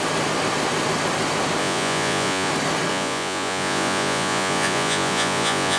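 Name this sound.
brake caliper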